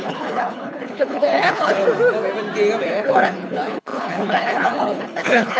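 Several people talking over one another: chatter.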